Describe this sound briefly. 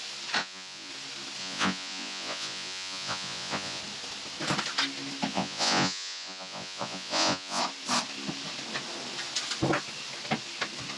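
Laminated melamine cabinet door being handled and fitted on its hinges: irregular sharp knocks and clicks of board and hinge hardware.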